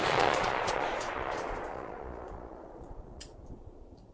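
A single AR-style rifle shot right at the start, its echo rolling away and fading over about three seconds, with a few faint ticks after.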